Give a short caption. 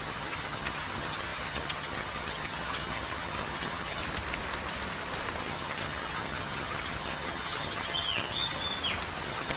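Steady rain falling, an even hiss with many small drop ticks.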